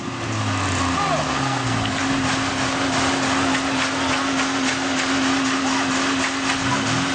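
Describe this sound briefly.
Car engine revving.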